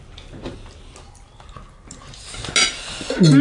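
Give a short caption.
Metal fork and knife clinking and scraping on ceramic dinner plates, with four sharp clinks.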